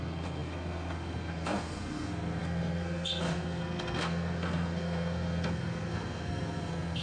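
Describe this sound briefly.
Steady diesel drone of a Komatsu PC45MR mini excavator at work, digging and swinging a full bucket of soil.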